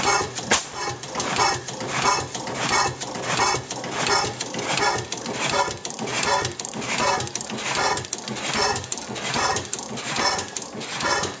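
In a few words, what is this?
hit-and-miss engine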